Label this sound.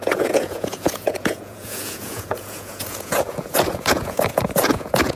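cat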